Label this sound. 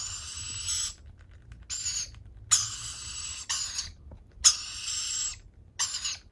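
lorikeet chick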